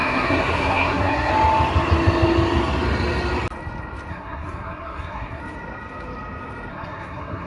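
Electric low-floor tram passing close by: its electric drive whines in several tones that glide slowly in pitch, over a low rumble. About three seconds in, the sound cuts abruptly to quieter street noise with a fainter steady tram hum.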